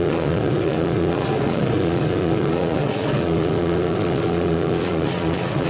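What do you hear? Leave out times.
DK2 Power OPC506 wood chipper's Kohler engine running at full throttle, its pitch sagging briefly several times as branches are fed in and chipped, with crackling of wood in the drum. The chipper is slow to take the branches, far from chipping as fast as it can be fed.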